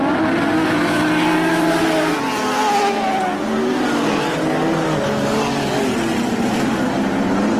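Several Lightning Sprint cars racing, their engine notes overlapping and rising and falling in pitch as the drivers lift and accelerate through the turns.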